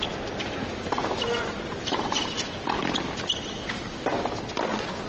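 Tennis rally: a ball struck back and forth, racket hits and court bounces giving about six sharp pops a little under a second apart, over a faint crowd hush.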